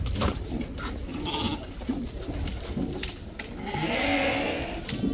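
Flock of black-headed sheep bleating as they mill about a pen, with a louder bleat about four seconds in.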